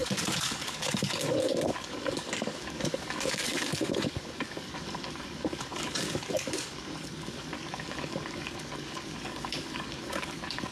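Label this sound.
boiling soup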